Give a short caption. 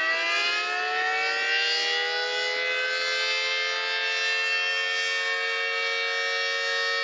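Recordings of civil defense warning sirens played back to back. First a multi-tone siren winds up and holds a steady chord.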